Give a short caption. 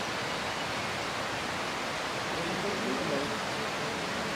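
Steady, even hiss of outdoor forest ambience throughout.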